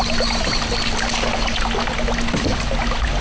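Kayak's electric outboard motor humming steadily as the boat moves along, with a faint high whine that drops out about halfway. Water laps and trickles against the hull.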